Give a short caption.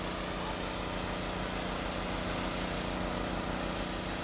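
Vehicle engine idling steadily, a constant low hum that does not change in pitch.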